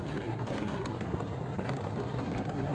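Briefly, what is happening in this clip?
Steady wind rush on the microphone of a moving motorcycle, with the bike's running and road noise underneath.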